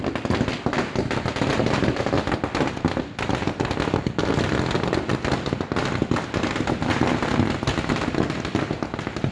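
Ground firecrackers going off on a street, spraying sparks in a dense, rapid crackle of many small bangs that starts suddenly and doesn't let up.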